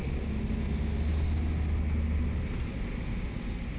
Albion St, Los Angeles, CA, USA - Construction of Albion Riverside Park
Morning construction sounds during the final construction phases of Albion Riverside Park.
Los Angeles County, California, United States of America, July 2018